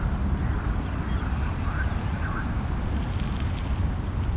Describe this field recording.
Mitten in der Natur, doch vielfach kultiviert und polyphon genutzt: Das Summen von Insekten, die Schreie von Möwen, Frösche, die quaken, dazu Schritte und Räder über den Kiesweg, Rufe von einem nicht sichtbaren Sportpaltz, in die Idylle klingen Kirchenglocken. Die Glocken, die Rufe, sie verfangen sich in Echos, obwohl das Gelände eher flach scheint, und sie wirken nahe, obwohl ihre Distanz eigentlich gross ist: Nähe und Ferne verweben sich in einer eigentümlichen akustischen Topographie. Art and the City: Jorge Macchi (Limmat, 2012)